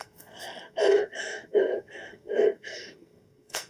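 A run of about six short, breathy gasps, roughly two a second, followed near the end by a single sharp click.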